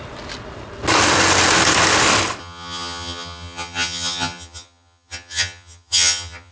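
Treadle sewing machine running in a short loud burst of stitching, then slowing into rapid rattling clicks and a few separate clacks of the mechanism before it stops.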